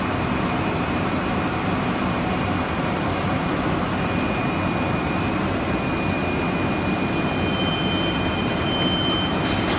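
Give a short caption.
Steady hum of rigid box making machinery and the factory floor, with a constant high whine and several short sharp clicks from the machine's mechanisms.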